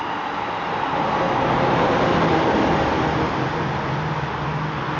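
Bilevel commuter train passing at close range: steady wheel-on-rail noise from the coaches, then the locomotive goes by with its engine hum. The sound swells to a peak about halfway through, then eases a little as the locomotive moves off.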